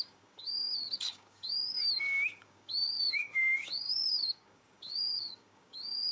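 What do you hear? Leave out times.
A nestling bird cheeping steadily.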